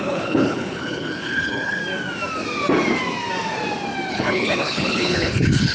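Emergency vehicle siren wailing: a slow rise, a long fall, and a new rise starting near the end.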